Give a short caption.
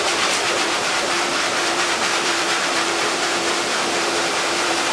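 High-velocity pet grooming dryer running steadily, a loud even rush of air from its hose and nozzle over a constant motor hum, blowing loose undercoat out of a wet double-coated dog.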